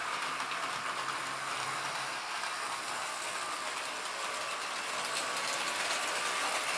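S-gauge model train, an S-Helper Service diesel locomotive hauling freight cars, running on the layout track: a steady running rattle of wheels on rail and motor hum, with faint small clicks from the track. It grows slightly louder as the train comes closer.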